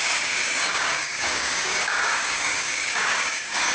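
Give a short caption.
Metal workshop noise.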